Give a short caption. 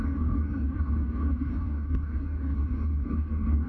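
Wind rushing over an action camera's microphone on a road bike descending at speed.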